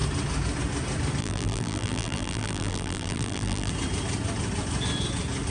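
An engine running steadily at a low, even pitch, with no change in speed.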